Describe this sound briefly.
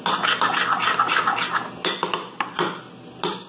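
Metal spoon stirring a thick chipotle-mayonnaise dressing in a glass dish, scraping along the glass with frequent sharp clinks against its sides.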